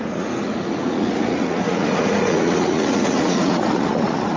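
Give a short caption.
A car passing close by.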